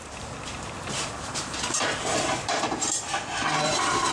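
Kitchen clatter: a sharp click, then irregular clinks and knocks of dishes, pans and a knife on a wooden cutting board, thickest in the last two and a half seconds.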